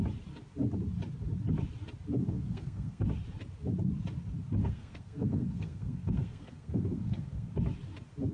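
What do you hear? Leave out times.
Van windscreen wipers running continuously, heard from inside the cab.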